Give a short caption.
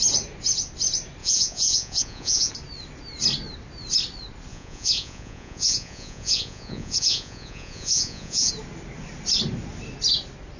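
A small bird chirping, a quick run of short high chirps repeated over and over.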